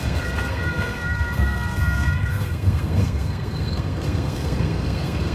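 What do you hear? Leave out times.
Double-stack intermodal container train rolling past on well cars: a steady low rumble of steel wheels on rail.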